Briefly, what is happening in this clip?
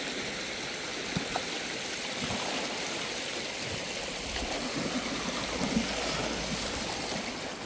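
Shallow rocky stream rushing over stones in a steady hiss.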